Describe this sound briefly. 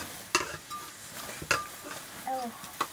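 A metal ladle stirring and scraping dry grain being roasted in a metal pot over a wood fire, with many short knocks and scrapes against the pot and a light sizzle.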